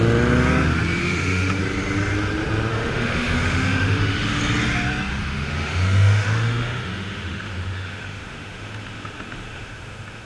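Motorcycles riding past one after another, each engine swelling and falling in pitch as it goes by. The last one passes loudest about six or six and a half seconds in, and the engine noise then fades away.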